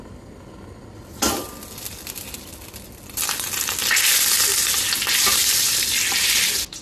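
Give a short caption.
Butter sizzling and foaming as it melts in a hot hammered copper pan while a wooden spoon pushes it around.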